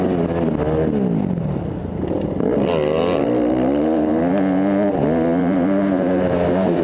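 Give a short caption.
Motocross dirt bike engine ridden hard, its pitch climbing and dropping back again and again as the throttle is worked through the gears.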